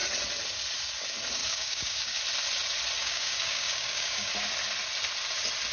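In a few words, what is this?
frying vegetables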